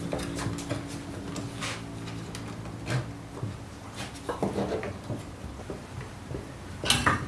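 Light, scattered metallic clicks and small knocks as a steel hose clamp is wrapped around the plastic body of a drill, over a faint steady hum that fades about halfway through.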